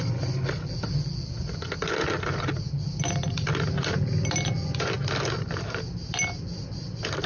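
Ice cubes dropped one by one into an empty glass mixing glass, each landing with a separate clink or knock against the glass.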